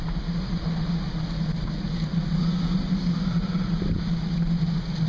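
Steady low drone of a car's engine and tyres heard from inside the closed cabin while the car creeps over a sand-drifted road.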